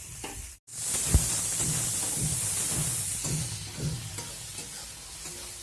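Chopped onions, garlic and green chillies sizzling in hot oil in a metal kadhai, with repeated scrapes of a metal spatula stirring them. The sizzle cuts out for an instant just under a second in, then comes back louder for a couple of seconds before settling.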